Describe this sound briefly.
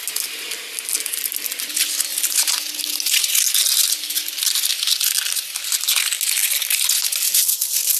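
Plastic packaging handled by hand: bubble wrap and a plastic mailer bag crinkling and rustling, with sharp crackles and tearing-like rips.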